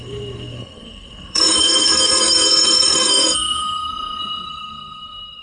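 A bell ringing loudly for about two seconds, then stopping abruptly and ringing out in a slow fade.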